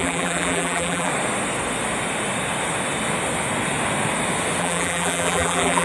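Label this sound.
ocean waves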